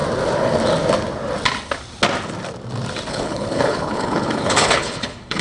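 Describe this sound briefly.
Skateboard wheels rolling over rough alley pavement.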